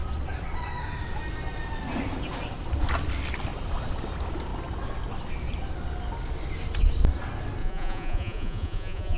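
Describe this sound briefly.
Outdoor bird calls, short chirps scattered throughout, over a steady high insect buzz. A few brief rustles of leafy plants as a person wades through them.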